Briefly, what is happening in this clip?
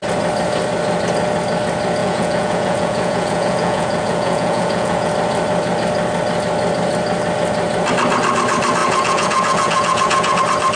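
South Bend 10-inch lathe running with a boring bar in the bore of a Ford 9N governor arm held in a four-jaw chuck, making a steady machine hum.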